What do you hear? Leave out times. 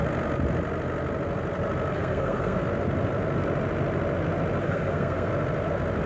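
Fiat 640 tractor engine driving a wheat thresher, running steadily under load. The machinery gives a continuous rumble with a steady whining tone over it that drifts slightly in pitch.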